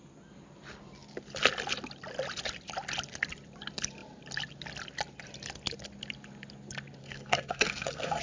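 Footsteps on bare dirt, with light irregular scuffing and crunching, starting about a second in.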